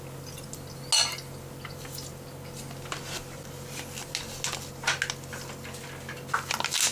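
A utensil clinking and scraping against a ceramic bowl: one sharp ringing clink about a second in, then scattered lighter clicks and scrapes, busiest near the end.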